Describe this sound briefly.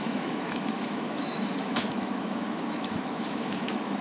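Daikin FTNE35MV14 split air conditioner's indoor unit giving about a dozen short high beeps at irregular intervals, each acknowledging a command from its remote control, over the steady rush of its fan. Several sharp clicks come in the later part.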